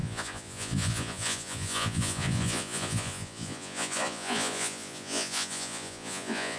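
Irregular footsteps and scuffs on stony ground, with the dry sticks of a firewood bundle carried on the back rustling and scraping against rock.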